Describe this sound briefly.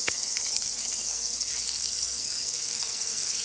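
Steady, high-pitched chorus of insects.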